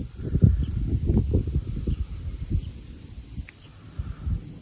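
Steady high-pitched insect chirring, with low rumbling handling noise and a sharp click just after the start, then a faint click later, as the blade of a Northwoods Bear Lake slipjoint pocketknife is worked closed.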